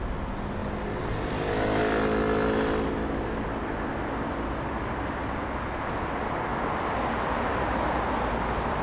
대한민국 서울특별시 서초구 교보타워사거리 - Kyobo Tower Junction
Kyobo Tower Junction, Cars and motorcycle passing by
교보타워사거리, 차도 자동차 등.
5 October 2019